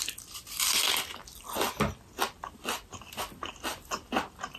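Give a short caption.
Close-miked chewing of a mouthful eaten by hand: a run of short wet mouth clicks and crunches.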